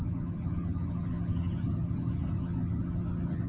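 Steady low mechanical hum, like a running motor, holding a few constant pitches without change.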